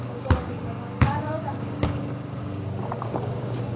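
An RC crawler truck knocking and bumping as it climbs over a car wheel and ramp: three sharp knocks in the first two seconds, over a steady low hum.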